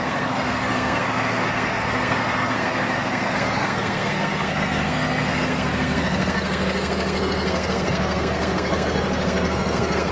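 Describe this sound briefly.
Lister inline multi-cylinder diesel generator set running steadily at a constant speed.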